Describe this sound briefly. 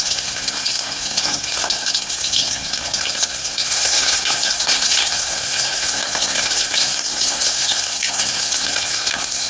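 Bone-in beef short ribs (kalbi) deep-frying in hot oil.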